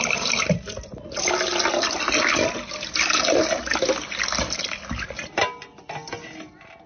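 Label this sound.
water tap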